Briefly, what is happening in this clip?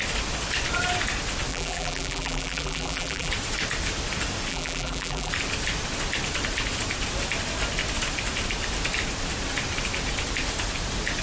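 Typing on a Logitech G413 mechanical keyboard with Romer-G switches: a quick, uneven run of key clicks over a steady hiss.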